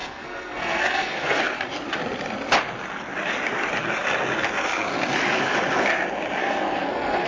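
Skateboard wheels rolling on street pavement, a continuous rough rumble, with a single sharp clack about two and a half seconds in.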